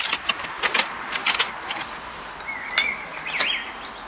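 Light metallic clinks and taps of steel tubing and flat-bar hinge parts being handled and fitted together, several in quick succession in the first second and a half and one more about three seconds in. A bird chirps briefly around the three-second mark.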